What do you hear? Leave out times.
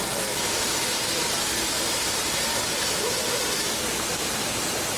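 Steam hissing steadily from the safety valves of a standing Lancashire & Yorkshire 0-6-0 saddle tank locomotive blowing off, with faint voices in the background.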